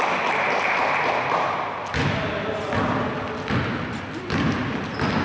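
A basketball being dribbled on a hardwood gym floor: dull, echoing thumps about every three-quarters of a second in the second half, after a rushing noise over the first two seconds.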